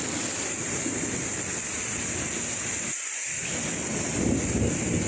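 Heavy rain pouring steadily, with a low rolling rumble of thunder underneath.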